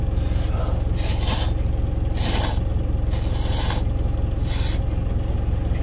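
A person slurping instant cup-ramen noodles in four quick pulls, between about one and four and a half seconds in, over the steady low hum of an idling truck engine.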